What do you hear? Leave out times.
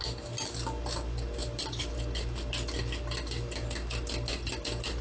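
Spoon stirring a yogurt dressing in a glass bowl, clinking quickly and unevenly against the glass, over a steady low hum.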